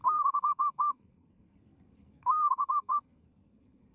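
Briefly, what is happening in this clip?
Zebra dove (perkutut) cooing.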